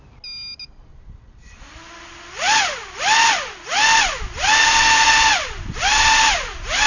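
Quadcopter's four DYS BE1806 brushless motors with tri-blade 5045 props on a 4S battery, weighed down with bricks, spinning up after a couple of quiet seconds. The throttle is punched about six times: a buzzing whine rises sharply and drops back each time, with the middle punches held longer.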